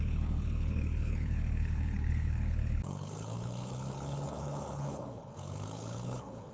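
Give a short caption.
Engine sound running steadily.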